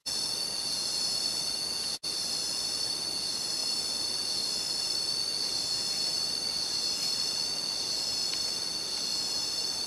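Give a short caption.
Tropical forest insect chorus, a shrill steady drone of high layered tones.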